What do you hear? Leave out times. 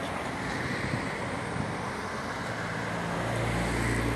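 Road traffic passing slowly: car engines running and tyres on asphalt.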